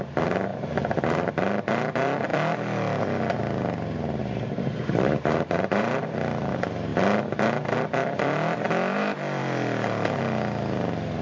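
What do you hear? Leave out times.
Turbocharged flat-four of a modified Subaru Impreza WRX heard at the exhaust, free-revved repeatedly while standing still. The pitch climbs and falls back over and over, with a rough, crackly edge on the way down.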